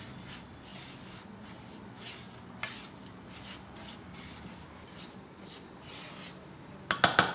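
Silicone spatula stirring a dry, crumbly mix of roasted semolina, sugar and chopped dry fruits around a nonstick kadai: a string of soft scraping swishes, about one or two a second. Near the end comes a quick cluster of sharp clicks, the loudest sounds here.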